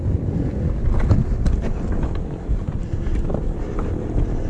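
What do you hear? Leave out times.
Mountain bike rolling over sandstone and loose rock: a steady low rumble of tyres and wind buffeting the microphone, with scattered sharp clicks and knocks from the bike rattling over the bumps.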